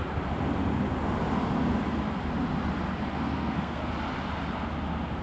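Steady outdoor night ambience: an even low rumble and hiss that swells a little between about a half and three and a half seconds in.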